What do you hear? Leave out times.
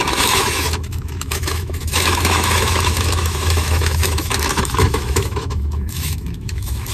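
Brown paper bag rustling and crinkling close to the microphone as it is opened and a paper-wrapped food item is taken out, with irregular pauses, over a steady low hum.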